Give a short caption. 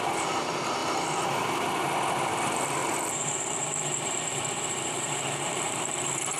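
Metal lathe motor running steadily with a low hum while a carbide insert turns a metal nozzle part.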